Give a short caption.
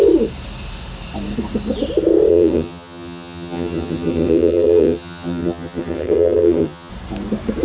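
Satin pigeon cock cooing in a courtship bow-coo display.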